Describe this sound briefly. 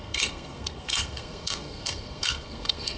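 Hand shears snipping through plant stems during pruning.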